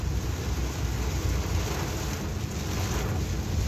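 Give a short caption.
Heavy rain falling on a moving car's roof and windscreen, heard from inside the cabin over the steady low running noise of the car.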